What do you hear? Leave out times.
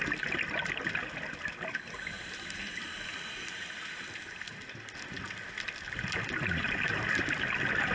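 Scuba diver breathing through a regulator underwater.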